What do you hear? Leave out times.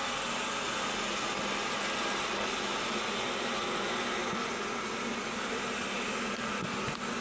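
Xiaomi Roborock S5 robot vacuum running steadily, a constant whir of its suction fan while it cleans in mopping mode.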